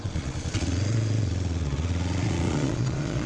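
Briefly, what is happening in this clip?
Honda CB500F parallel-twin engine idling.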